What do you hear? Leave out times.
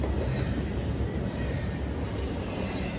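Double-stack intermodal well cars of a freight train rolling past close by: a steady rumble of steel wheels on the rails, with a faint thin squeal above it.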